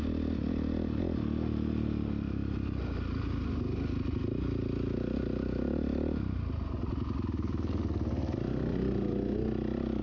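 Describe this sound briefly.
Honda dirt bike engine running hard, heard close up from the bike itself, its revs rising and falling over and over as the rider works the throttle.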